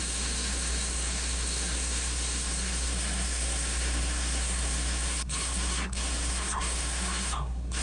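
Impact wrench running on the 16 mm brake caliper bracket bolts, which are coated with Loctite, as it drives them tight. It runs continuously, then stops briefly several times in the last few seconds, with one longer pause.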